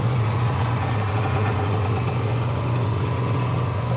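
Snowmobile engine idling steadily at a low, even hum.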